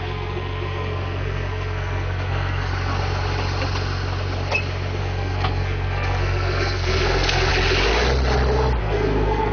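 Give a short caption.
John Deere 540E skidder's diesel engine running steadily at idle, heard from inside the cab.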